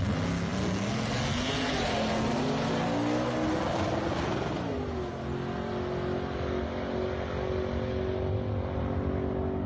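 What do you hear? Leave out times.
Two drag-racing cars launching off the line and accelerating hard down the strip.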